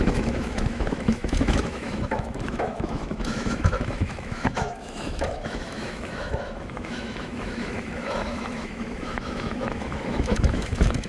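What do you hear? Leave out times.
Cube Stereo 170 enduro mountain bike riding fast down a dirt singletrack. Knobby tyres roll over dirt, roots and leaves, and the frame, suspension and chain rattle and knock over the bumps without a break.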